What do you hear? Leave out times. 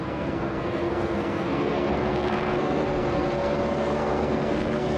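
Cracker Box inboard race boats' engines running hard, their pitch rising and falling with the throttle.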